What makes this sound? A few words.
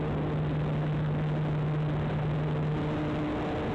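RC airplane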